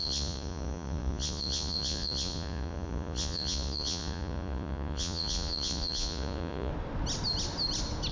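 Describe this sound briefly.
Small songbirds singing.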